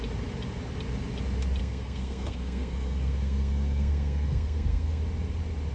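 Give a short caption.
Car cabin noise while driving.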